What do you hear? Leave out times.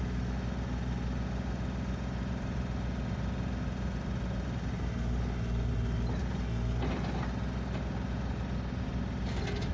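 2020 Bobcat E32 mini excavator's diesel engine running steadily while the machine tracks over gravel and works its boom.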